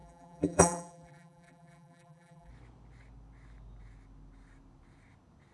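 A single sharp metallic clank with a brief ringing about half a second in, from an adjustable wrench on a small carburettor fitting, followed by faint light clicks of the part being handled and turned.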